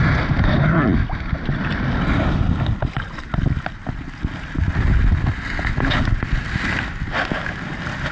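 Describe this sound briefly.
Kayak paddle strokes dipping and splashing in moving river water, with wind buffeting the microphone.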